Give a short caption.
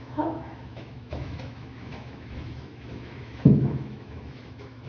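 A sponge scrubbing ceramic wall tiles and grout in quick back-and-forth strokes.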